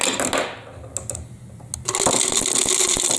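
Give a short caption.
Glass marbles rolling and clattering down a plastic marble run, a dense stream of quick clicks and knocks.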